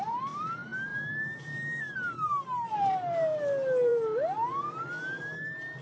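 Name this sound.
siren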